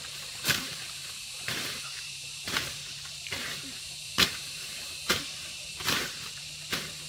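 A series of short, sharp swishing strikes, about nine of them at irregular intervals of roughly a second.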